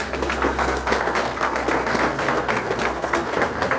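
Audience applauding: many hands clapping at once, growing louder about a second in.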